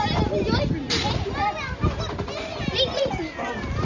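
Children playing: high children's voices calling and chattering, with soft thumps from bouncing on trampoline beds.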